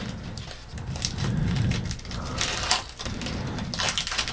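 Foil wrapper of a Pokémon trading-card booster pack crinkling faintly as it is torn open by hand, in several short rustles.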